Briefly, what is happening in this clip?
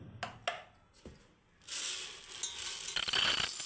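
Dry hulled urad dal being poured from a plastic container into a small steel tumbler.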